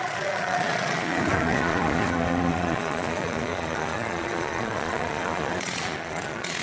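An engine starts about a second in and runs on steadily at idle, under voices.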